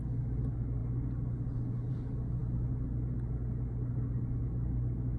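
Steady mechanical hum with a constant low drone that does not change.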